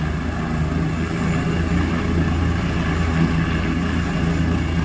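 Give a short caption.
Air ambulance helicopter running on the ground with its rotor turning before take-off.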